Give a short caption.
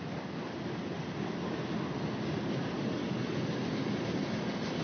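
Cars of a mixed freight train (boxcars, autoracks, tank cars) rolling past close by: a steady rumble of steel wheels on the rails.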